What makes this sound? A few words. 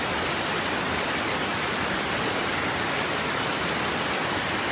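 waterfall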